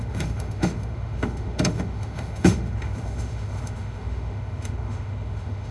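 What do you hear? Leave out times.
Sharp, scattered clicks and taps of a screwdriver working the terminal screws on an air conditioner's control-board terminal block as a wire is fastened back in.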